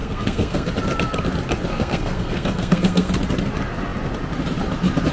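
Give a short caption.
City street ambience heard while walking along a sidewalk.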